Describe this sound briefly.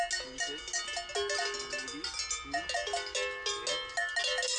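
Several cowbells worn by Brown Swiss (Braunvieh) cattle clanking irregularly as the animals move around, the bells at different pitches ringing on over one another.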